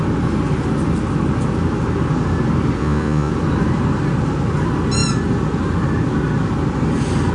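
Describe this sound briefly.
A steady rushing background noise with no change in level.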